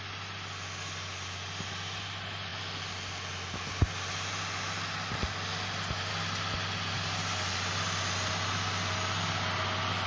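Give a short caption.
Belarus MTZ-1221 tractor's D-260 six-cylinder diesel engine running steadily under load while pulling a four-furrow plough.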